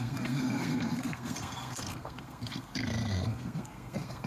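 English bulldog with his muzzle in a steel bowl of water, nosing and lapping after treats frozen in ice cubes, breathing noisily in bouts. A single sharp knock comes about two seconds in.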